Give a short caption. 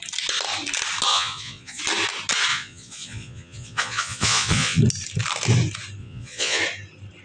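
Yellow adhesive tape being pulled off its roll in a series of irregular strips and wound around foam-insulated copper refrigerator pipes.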